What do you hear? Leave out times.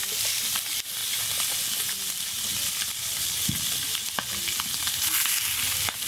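Pieces of already-boiled chicken sizzling in a nonstick skillet over a wood fire as they brown, a steady hiss with scattered pops.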